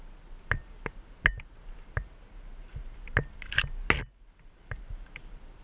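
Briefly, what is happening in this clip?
Climbing and rigging hardware clicking and knocking as a rigging block and rope are handled against a palm trunk: a string of sharp clicks.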